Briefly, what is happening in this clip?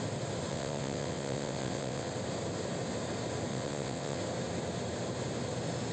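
Steady rush of airflow past the cockpit of an Esqual VM1 light aircraft gliding with its engine shut down and propeller stopped.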